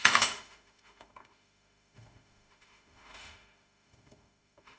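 A brief clatter just after the start, then faint scattered knocks and handling noises of kitchen work, near-silent in between.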